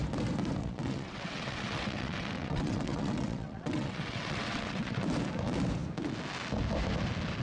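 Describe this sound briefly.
A dense, unbroken barrage of aerial firework shells bursting in quick succession, bangs overlapping with crackle: the finale of a fireworks display.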